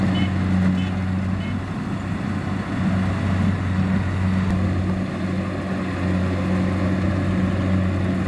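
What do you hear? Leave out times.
Tracked rice combine harvester's engine running steadily under harvesting load, a loud continuous drone.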